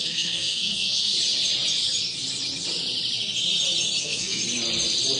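Several caged European greenfinches singing at once: a continuous, high-pitched twittering chorus.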